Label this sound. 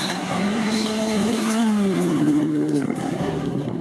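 rally car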